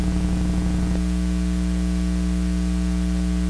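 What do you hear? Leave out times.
Steady electrical hum with faint hiss.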